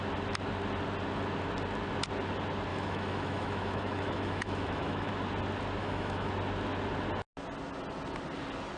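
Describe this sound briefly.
Steady engine drone and tyre noise inside a car's cabin at motorway speed, with a few light clicks.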